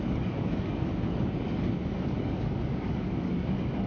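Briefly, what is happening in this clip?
Steady running noise heard inside an E3-series Shinkansen car at speed: an even, low rumble of the wheels on the track and the car body.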